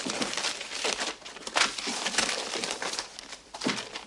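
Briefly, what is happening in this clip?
Sheets of paper rustling and crumpling as they are handled and flung about, full of sharp crackles.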